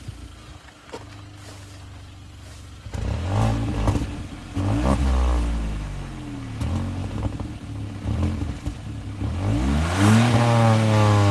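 Hyundai i20 N Line's 1.0-litre turbocharged three-cylinder petrol engine heard at its twin-tip exhaust: idling steadily for a few seconds, then revved again and again, the pitch climbing and falling with each blip of the throttle. The revs come quicker and higher in the last few seconds.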